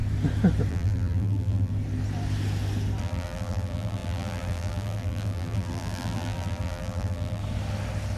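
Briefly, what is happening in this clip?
A boat engine running steadily out on the river, heard as a low hum, with wind buffeting the microphone.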